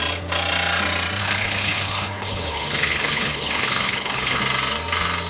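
Bench disc sander, then a small belt sander, running with a steady motor hum under the hiss of a stainless-steel sheet-metal blank being ground against 120-grit abrasive. The sound changes abruptly about two and a half seconds in.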